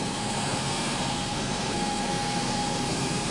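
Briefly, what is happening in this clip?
Industrial wide-belt sanding machine with conveyor feed running steadily: a loud, even rushing noise with a steady hum held under it.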